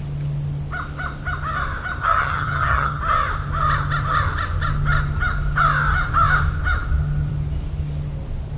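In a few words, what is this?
animal call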